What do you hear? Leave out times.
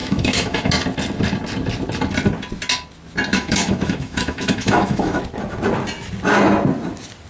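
An aluminium engine crankcase half being handled on a steel engine-stand plate and bolted to it by hand: irregular metal knocks, clinks and short scrapes.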